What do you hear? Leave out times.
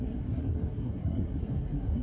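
Suburban electric train running between stations, heard from inside the carriage.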